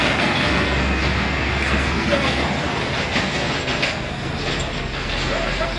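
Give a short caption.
A motor vehicle engine running steadily with a low hum, with road noise around it.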